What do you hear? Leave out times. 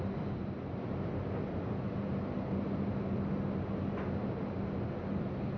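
Steady machinery noise of a car assembly plant: an even rumble with a steady low hum that does not change.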